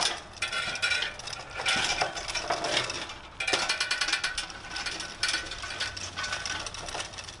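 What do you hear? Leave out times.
Caster wheels of a loaded cart rolling over rough asphalt while the metal pipes and fittings of the furnace rig on it rattle and clatter without a break.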